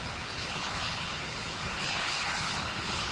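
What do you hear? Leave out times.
Metre-gauge steam locomotive hauling a passenger train past, its exhaust chuffing over the steady rumble of the train on the rails.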